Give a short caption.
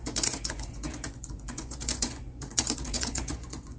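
Typing on a laptop keyboard.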